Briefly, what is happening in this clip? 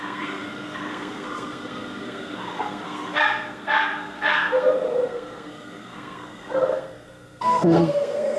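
Dogs barking intermittently, in short single barks and quick clusters of several, over a faint steady hum.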